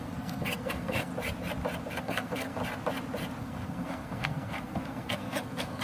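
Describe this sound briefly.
Quick, scratchy strokes of a drawing stick rubbed hard back and forth over a sheet laid across a car's body, taking a frottage rubbing of its grille and panels.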